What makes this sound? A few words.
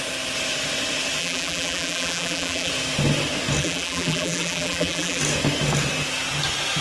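hand mixer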